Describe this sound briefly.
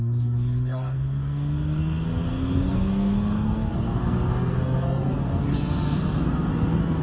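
BMW 335i's twin-turbo N54 inline-six, fitted with upgraded 19T turbos and running on E85, pulling at full throttle in third gear from about 2,000 rpm.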